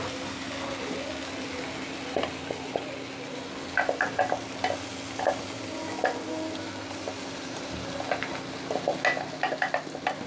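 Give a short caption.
Thick ground masala paste sizzling as it fries in a nonstick kadai, with a spatula stirring it and scraping and tapping against the pan in scattered clicks.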